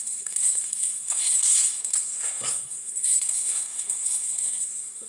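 Knife carving through the crisp skin of a roast Peking duck, giving irregular crackling and crunching, loudest about one and a half seconds in.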